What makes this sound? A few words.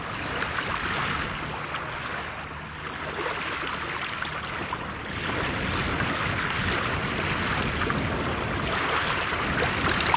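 ambience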